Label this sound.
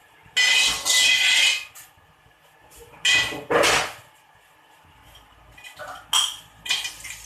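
frying fish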